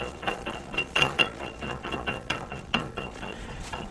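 Irregular light metallic clicks and scrapes as a metal booster (flux) tank is fitted and screwed onto its threaded stem on a hydrogen torch generator.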